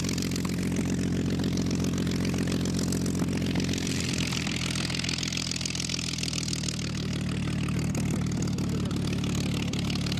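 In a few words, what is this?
aircraft engine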